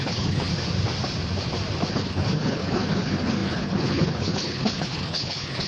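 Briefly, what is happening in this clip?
Passenger train running fast, heard from inside a carriage at an open window: the steady rumble and running noise of the wheels on the track.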